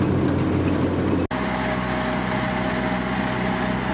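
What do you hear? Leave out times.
Ford N-series tractor's four-cylinder flathead engine running steadily under way, heard from the driver's seat.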